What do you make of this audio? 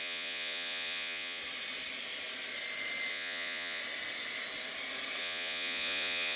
Sound effects > Other mechanisms, engines, machines
TOOLPowr-Samsung Galaxy Smartphone, CU Hercules Electric Saw, Cutting Wood Nicholas Judy TDC
A Hercules electric saw cutting wood.
Phone-recording, wood, cut, electric-saw